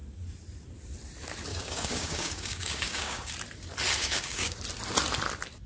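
Rustling and crinkling that builds about one and a half seconds in, is loudest near the end, then stops.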